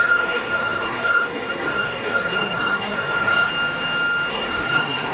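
Air blower of a small metal-melting furnace running with a steady high whine over a constant rush of air.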